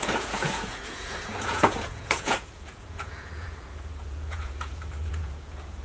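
Cardboard box flaps and packaging being handled: a few short crinkles and taps in the first couple of seconds, then quieter with a low steady hum.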